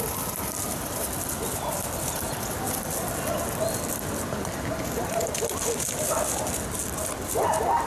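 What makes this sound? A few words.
dog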